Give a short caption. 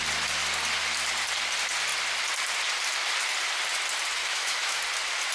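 Steady hiss of falling water with a fine patter of droplets.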